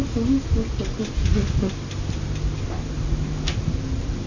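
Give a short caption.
Handling noise at a dressing table.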